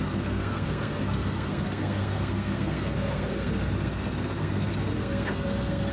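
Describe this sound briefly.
Steady running of diesel engines: a Hyundai wheeled excavator at work and a farm tractor idling beside it.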